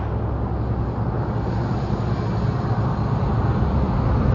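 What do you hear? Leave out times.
Road traffic noise: a steady hum of passing cars.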